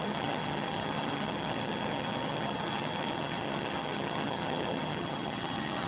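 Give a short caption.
York heat pump outdoor unit running, its compressor and condenser fan giving a steady hum and whoosh. It is the unit working with its contactor now pulled in through an added relay and transformer.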